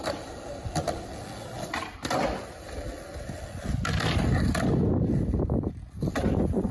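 Skateboard wheels rolling on concrete, broken by sharp wooden clacks of the board's tail popping and the board landing. A louder, rougher stretch about three and a half seconds in is the board riding along a concrete ledge.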